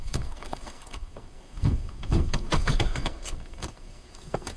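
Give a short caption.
Ratchet and socket undoing the centre bolt of a Range Rover P38 steering wheel, with irregular metallic clicks, clinks and knocks as the bolt is turned and the wheel is worked off the column.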